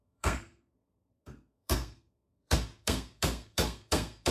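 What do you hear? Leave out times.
Claw hammer driving small nails through a thin panel into a wooden jig: a few spaced light taps to start the nails.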